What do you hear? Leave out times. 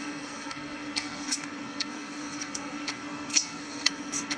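Opened hard disk drive running with its cover off and peanut butter smeared on the platter: a steady hum from the spinning spindle motor.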